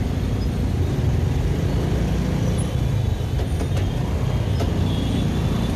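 Steady low rumble from riding a motorbike through heavy traffic, mostly wind buffeting the microphone, mixed with road and engine noise.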